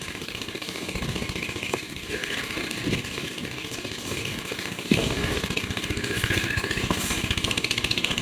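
An engine running steadily nearby, getting louder about halfway through, with a few dull knocks of a hand hoe chopping into dry soil.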